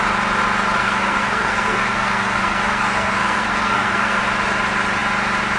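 Steady low hum under an even hiss, with no distinct events.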